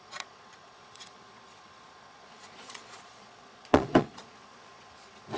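Handling noise from an ASUS ROG Matrix HD7970 graphics card being turned over in the hands: a few faint clicks, then two sharp knocks in quick succession about three and a half seconds in, and a short scraping rustle near the end.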